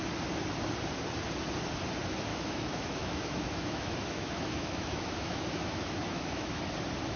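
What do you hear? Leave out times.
Christine Falls cascading over rock, a steady rushing roar of falling water.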